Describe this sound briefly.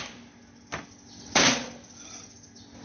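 Meat cleaver chopping duck pieces on a thick round wooden chopping block.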